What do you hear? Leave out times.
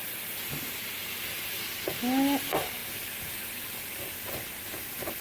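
Chicken and vegetables frying in a little vegetable oil in a pan, a steady sizzle.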